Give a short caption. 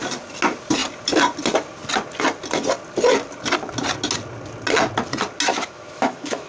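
A spoon stirring and scraping soya chunks and chopped vegetables around a pressure cooker pot over a steady sizzle.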